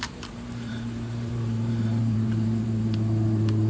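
Another vehicle's engine running nearby, a steady low hum that swells louder over the first two seconds and then holds, with a few light clicks from gaskets being handled at the transmission opening.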